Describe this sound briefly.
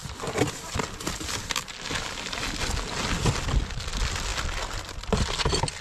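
Cardboard shipping box being torn open by hand: packing tape and cardboard ripping with sharp crackles and snaps.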